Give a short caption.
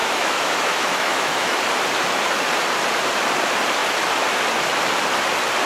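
Mountain stream running: a steady, even rush of water with no change.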